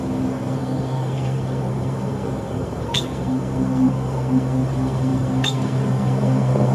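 A low steady drone with two short, high bird chirps about two and a half seconds apart.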